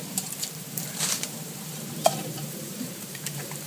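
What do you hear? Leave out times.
Camp cooking gear being handled.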